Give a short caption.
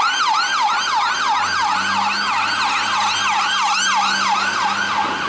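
Dennis Sabre XL fire engine's siren: a wail rises.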